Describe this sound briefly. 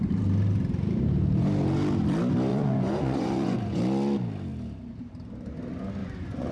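Historic rally cars taking a snowy hairpin one after another, their engines revving up and down repeatedly through the gears.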